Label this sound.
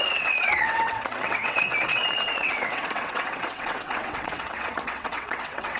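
applause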